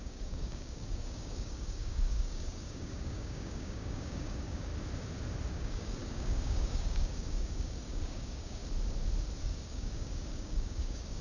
Field ambience 01
Open plough field , wind and noise of dry grass.